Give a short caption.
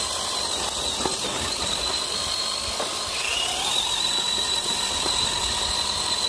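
A large-scale 6x6 RC crawler truck drives along a trail with a continuous high-pitched whine from its electric motor and gears, the pitch shifting with speed.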